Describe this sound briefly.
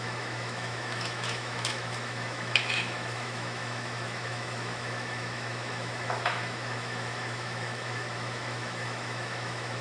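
Steady low mechanical hum of laboratory room equipment, with a few scattered light clicks and taps from handling a micropipette and a screw-cap bottle of water on the bench.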